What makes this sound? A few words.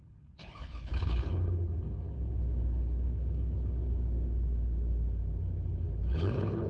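car exhaust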